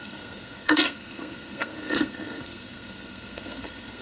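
Metal knitting needles clicking against each other as stitches are worked: a quick double click about a second in, another sharp click just after two seconds, and a few faint ticks between.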